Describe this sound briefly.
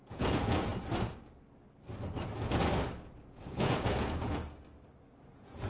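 Cut steel plate parts handled on a diamond-plate steel workbench: a few sharp clanks as pieces are set down.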